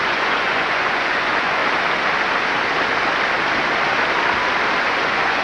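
Large theatre audience applauding steadily in a standing ovation, a dense unbroken patter of many hands clapping.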